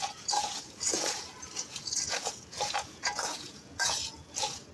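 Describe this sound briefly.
Metal spoon stirring a dry mix of puffed rice and flattened rice in a stainless steel bowl: irregular clinks and scrapes of the spoon against the bowl, some ringing briefly.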